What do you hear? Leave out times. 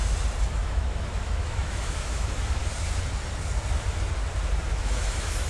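Wind buffeting the microphone over the slow rolling of loaded coal hopper cars crossing a steel bridge, as a freight train eases toward a stop.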